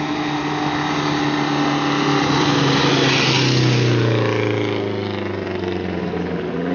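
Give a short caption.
Cars driving past one after another on a short demonstration road.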